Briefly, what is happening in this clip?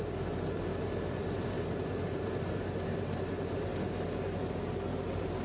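Vögele Super 1900-2 tracked asphalt paver running steadily while spreading asphalt mix, a continuous machine drone from its diesel engine and spreading gear.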